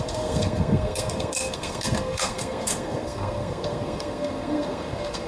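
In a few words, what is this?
ear pick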